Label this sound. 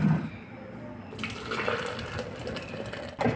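kettle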